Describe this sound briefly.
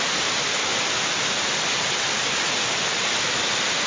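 Water from the full reservoir pouring over the stone spillway face of Derwent Dam in a broad cascade: a loud, steady rush of falling water.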